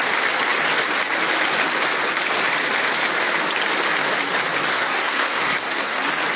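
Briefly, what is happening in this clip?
A large audience applauding.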